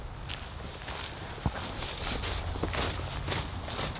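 Footsteps walking through dry fallen leaves, an irregular crackle of steps with one sharper crack about one and a half seconds in.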